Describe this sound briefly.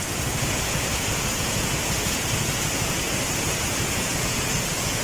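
Heavy tropical rain pouring steadily onto paved ground, an even, unbroken hiss.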